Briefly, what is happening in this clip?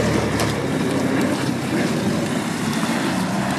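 Lifted Mini Countryman SE All4 driving across rough dry grass, its 1.5-litre three-cylinder petrol engine running with shifting pitch under wind noise on the microphone.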